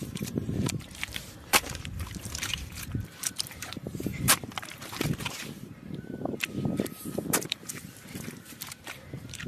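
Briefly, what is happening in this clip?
Hoe chopping into and levering up wet mud: irregular sharp strikes and wet squelches.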